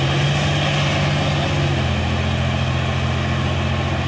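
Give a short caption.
Diesel engine of a giant mining dump truck converted for passenger rides, pulling away and driving off under load.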